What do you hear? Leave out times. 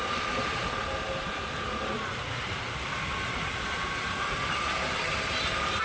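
City road traffic with vehicle horns.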